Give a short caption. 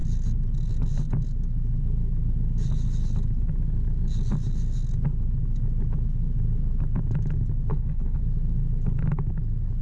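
Boat outboard motor running steadily, a low rumble.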